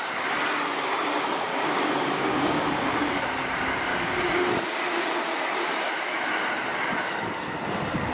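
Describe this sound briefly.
Loaded container freight wagons rolling past at low speed, their wheels clacking over rail joints in quick succession.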